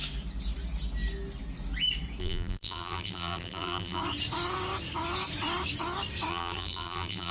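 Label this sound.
chicken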